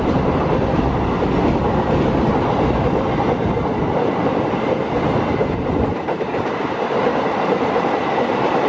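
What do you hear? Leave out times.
Freight train passing close by.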